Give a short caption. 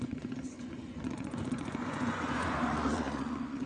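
Steady wind and tyre noise from a bicycle riding along a highway shoulder, with a constant low hum.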